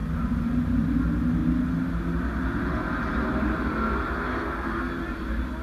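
Mini stock race car's engine running at low revs, a steady low rumble whose pitch drifts gently up and down, heard from inside the car.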